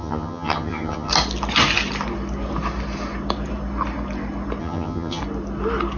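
Close-miked chewing of sweets, with small wet clicks throughout and two sharp clicks about a second in.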